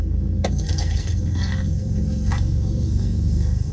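Soda poured from a plastic bottle into a plastic cup, with a few small clicks and a soft splashing patch in the middle, over a steady low hum inside the car cabin.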